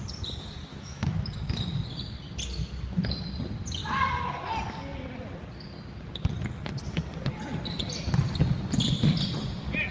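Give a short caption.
Basketball bouncing and dribbled on a wooden gym floor during a game, with players calling out to each other in bursts, echoing in a big indoor hall.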